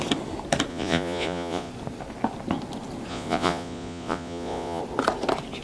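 Light, scattered clicks and crinkles from a plastic isopropyl alcohol bottle being handled, its screw cap being twisted.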